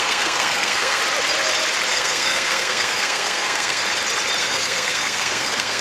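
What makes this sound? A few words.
crowd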